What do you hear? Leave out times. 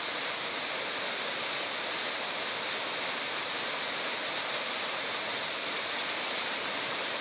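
Waterfall pouring onto rocks close by: a steady, loud rush of falling and splashing water.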